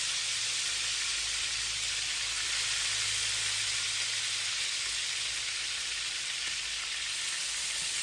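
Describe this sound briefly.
Marinated chicken leg quarters searing in hot oil in a karahi: a steady sizzle that swells louder several times as more pieces are laid into the pan.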